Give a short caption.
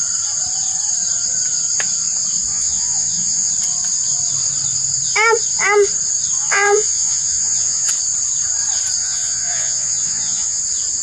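A steady, high-pitched chorus of insects shrilling without a break.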